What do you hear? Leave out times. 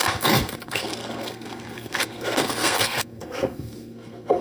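Papery rustling and crinkling as a hand riffles through a stack of dryer sheets in their cardboard box, in several short spells.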